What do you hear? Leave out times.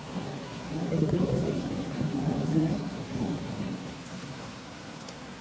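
Thunder rumbling over steady rain.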